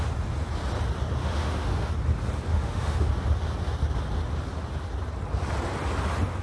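Wind buffeting the microphone with a low rumble, over sea water washing against a small fishing boat. The wash swells and fades a couple of times.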